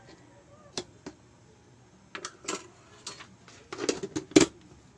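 Long-handled metal cooking utensil clanking and scraping against a pan while pancit noodles are stirred: irregular sharp knocks, bunching up and loudest near the end.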